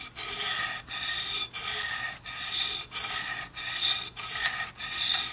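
Multi-tool can opener blade drawn along the ceramic rod of a Spyderco Sharpmaker: about nine even scraping strokes, roughly one every two-thirds of a second, each with a thin metallic ring. These are light test passes over a bevel coloured in with marker, to show where the stone takes off metal.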